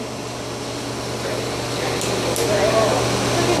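Steady low hum and hiss of operating-room equipment and ventilation, slowly growing louder, with two faint ticks a little past two seconds in.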